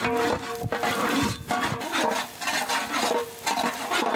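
Sliced shallots, green chillies and curry leaves sizzling in hot cow ghee in a large metal pan, stirred with a ladle that scrapes against the pan in repeated strokes.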